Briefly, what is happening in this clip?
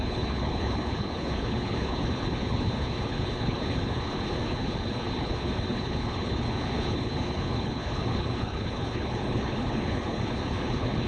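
Twin-screw snack extruder line running: a steady, loud machine drone with a constant high-pitched whine on top.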